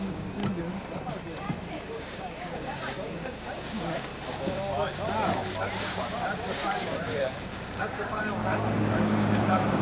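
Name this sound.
crowd chatter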